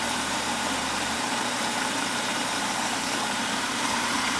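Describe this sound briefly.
Food processor motor running steadily, grinding a wet mix of habanero peppers, onion and vinegar into hot sauce.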